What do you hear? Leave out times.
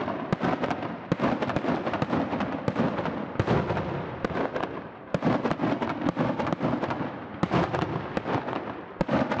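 Daytime aerial fireworks going off.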